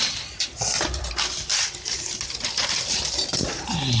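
Sheets of paper rustling and crinkling as they are handled and folded, in quick irregular crackles. Near the end, a short low sound that falls in pitch.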